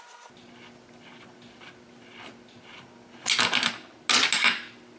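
Metal chainsaw crankcase halves and parts being handled on a workbench: faint scattered clicks, then three bursts of clattering, rattling clacks in the last two seconds.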